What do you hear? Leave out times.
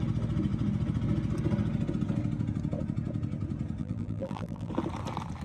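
An engine runs steadily.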